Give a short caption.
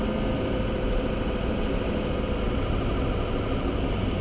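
A car's engine and tyre noise heard from inside the cabin while driving: a steady low rumble.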